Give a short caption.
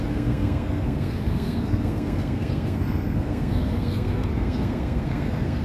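Steady street traffic noise from cars on the road beside the sidewalk.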